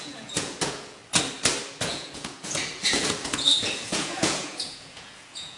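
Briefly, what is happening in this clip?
Boxing gloves smacking against focus mitts: many sharp punches in quick, irregular flurries, several pairs hitting at once, with voices over them.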